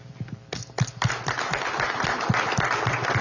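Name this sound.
applause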